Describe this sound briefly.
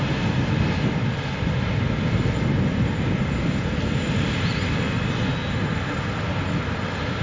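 Heavy machinery on a natural gas drilling pad running as a steady low rumble carried across the valley, with a few brief high chirps over it.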